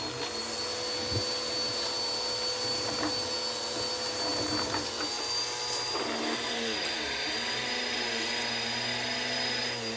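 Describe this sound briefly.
Bissell PowerForce bagless upright vacuum cleaner running steadily with a constant motor whine.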